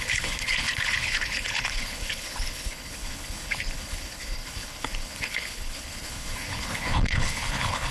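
River water lapping and sloshing around an action camera held just above the surface, a steady low rumble with small scattered clicks. There is one loud thump about seven seconds in.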